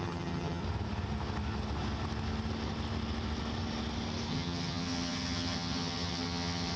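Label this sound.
diesel truck engine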